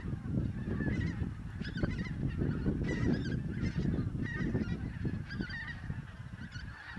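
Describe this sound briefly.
A large flock of wild geese calling in a continuous chorus of overlapping honks, with wintering Bewick's swans among them.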